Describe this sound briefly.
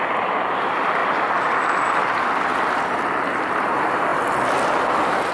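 Steady, even rushing noise of outdoor city ambience by the river.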